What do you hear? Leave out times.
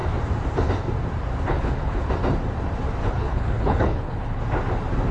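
Kintetsu electric train running along single track: a steady low rumble with the repeated clickety-clack of wheels striking rail joints, heard from inside the front of the car.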